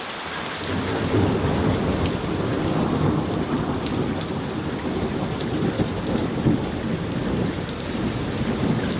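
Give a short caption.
Thunderstorm.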